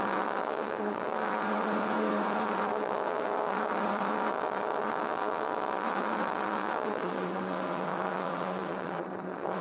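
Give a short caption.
Electric motor and propeller of a radio-controlled ASW-28 glider heard from on board, a steady buzzing whine with air rushing past.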